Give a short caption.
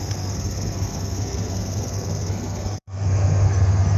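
Steady high insect drone over a low hum.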